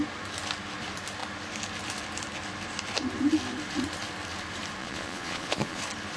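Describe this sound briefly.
Gritty cactus potting soil and roots crackling and crumbling as a grafted cactus's root ball is pulled out of its pot and broken apart by hand, in irregular small crackles with a few louder bursts of crumbling.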